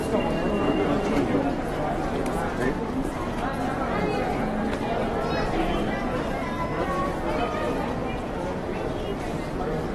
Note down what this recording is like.
Plaza Mayor shopping center in December 2019. From the parking lot, through several aisles, in some stores and back to the car. I made this recording on December 19th, 2019, at 8:16 p.m. I used a Tascam DR-05X with its built-in microphones and a Tascam WS-11 windshield. Original Recording: Type: Stereo, Centro comercial plaza mayor diciembre 2019. Desde el estacionamiento, pasando por varios pasillos, en algunas tiendas y de regreso al coche. Esta grabación la hice el 19 de diciembre 2019 a las 20:16 horas.